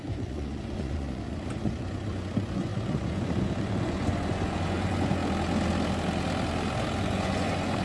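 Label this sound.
tractor engine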